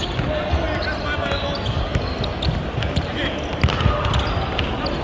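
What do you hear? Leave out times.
A football being kicked and bouncing on a sports-hall floor, sharp irregular knocks, over indistinct voices of players and spectators echoing in a large hall.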